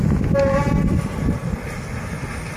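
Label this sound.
diesel locomotive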